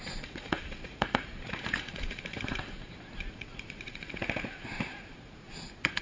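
Paintball markers firing: scattered pops and quick strings of shots, ending in a fast burst of several shots near the end.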